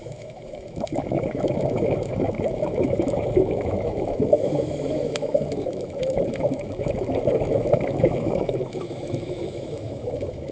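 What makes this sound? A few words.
water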